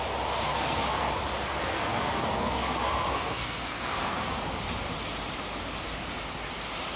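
Small waves breaking and washing over a pebble shore: a steady rushing that swells and eases, a little louder about half a second in and again about two and a half seconds in.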